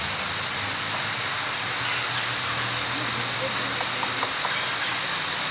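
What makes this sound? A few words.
insects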